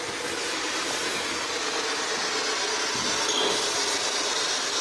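Steady static hiss with no voices, with a brief short tone about three and a half seconds in.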